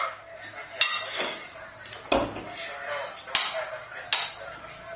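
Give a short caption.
Kitchen knife chopping green pepper on a ceramic plate.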